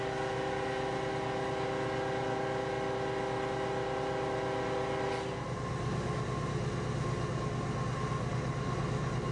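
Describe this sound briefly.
Locomotive air horn sounded from inside the cab, a chord of several tones, in the grade-crossing pattern: two long blasts, a short one.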